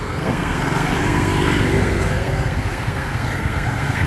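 Motorbikes and scooters riding past on a road, a steady engine and traffic rumble that swells slightly about a second in.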